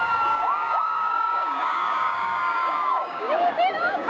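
Concert audience screaming and cheering, many high-pitched voices held for about three seconds, breaking up into scattered whoops near the end.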